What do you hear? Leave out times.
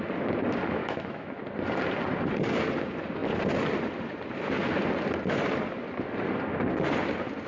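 Many fireworks and firecrackers going off at once: a constant rumble of overlapping explosions with frequent sharper bangs and cracks throughout.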